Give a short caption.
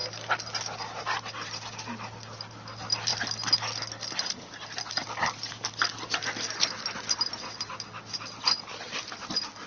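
A Norwegian Elkhound/Keeshond puppy and a boxer play-wrestling: irregular scuffling and mouthing noises with short dog vocal sounds and breathing.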